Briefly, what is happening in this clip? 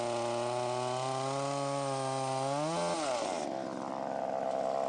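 Petrol chainsaw running and cutting through a log, its engine pitch rising and falling several times as it is revved.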